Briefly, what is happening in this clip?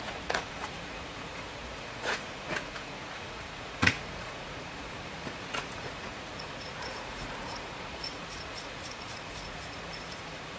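Scattered knocks and clicks of things being handled on a wooden workbench.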